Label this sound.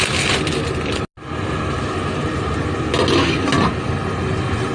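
plastic packet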